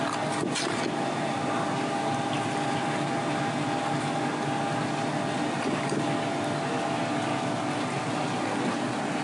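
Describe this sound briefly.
A steady machine hum and rushing noise fill the background. Over it come a few light clicks and knocks from a knife working inside a fish on a plastic cutting board.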